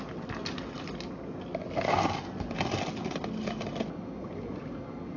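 Ice cubes tipped from a scoop into a clear plastic cup, clattering, with a second clattering pour about one and a half seconds in and scattered clinks of settling ice after it. From about three and a half seconds in, only a low steady background hum remains.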